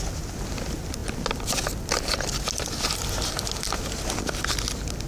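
Sticks of soft pastel clicking and rattling in a small clear plastic box as it is picked up and sorted through by hand: a run of light, irregular clicks and crinkles, after a short knock at the start.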